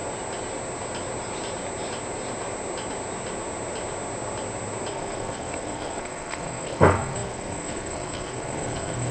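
Regular light ticking over a steady background hiss, with a single short knock about six and a half seconds in and a low hum that starts near the end.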